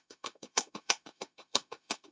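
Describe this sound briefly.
Tarot cards being shuffled by hand.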